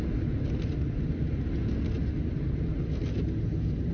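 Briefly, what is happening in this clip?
Car driving, heard from inside the cabin: a steady, heavy low rumble of engine and road.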